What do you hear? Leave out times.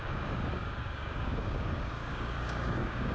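Honda ADV150 scooter's single-cylinder engine running on the road with wind noise.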